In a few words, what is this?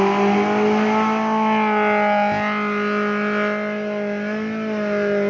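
car engine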